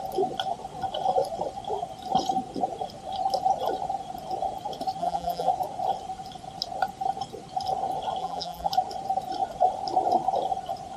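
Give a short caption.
Underwater sound picked up through a camera's waterproof housing in shallow water: a steady hum with many faint scattered clicks and crackles, and now and then a soft muffled swell of water movement.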